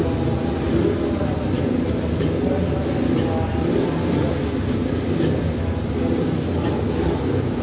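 Speedway motorcycles' 500 cc single-cylinder methanol engines running in a race, heard as a steady engine drone.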